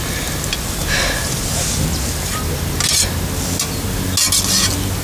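A metal spoon clinking and scraping in a stainless steel mug, with a few sharp clinks in the second half.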